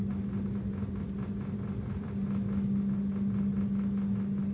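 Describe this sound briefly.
Passenger train running.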